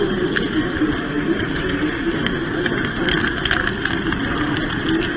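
Model train running along the layout, heard from a camera car riding on it: a steady rolling rumble of small wheels on the track with irregular sharp clicks as they pass over rail joints.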